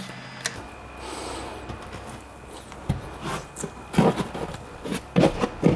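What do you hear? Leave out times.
Scattered knocks and taps from a foam building panel being set into a sealant-filled groove and pressed against the bench supports.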